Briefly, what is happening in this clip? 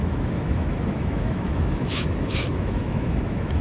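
Steady wind rumble on the microphone, with the open water around.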